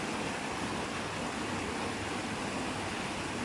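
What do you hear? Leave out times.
Steady rushing of flowing water, an even, continuous noise with no breaks.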